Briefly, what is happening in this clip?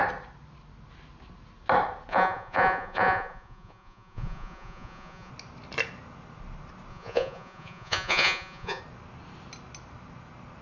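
A chef's knife slicing vegetables, button mushrooms among them, on a wooden cutting board.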